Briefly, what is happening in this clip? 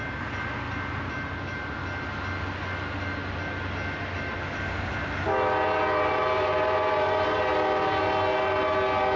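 Diesel freight locomotive approaching.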